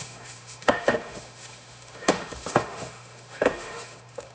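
Stainless steel stand-mixer bowl knocking and clanking as it is twisted off the mixer base and handled: about five sharp metallic knocks, each ringing briefly, over a low steady hum.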